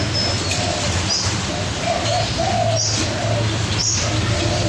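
Spotted dove cooing in a run of short, low, soft notes. A few brief high chirps from small birds come about one and a half, three and four seconds in.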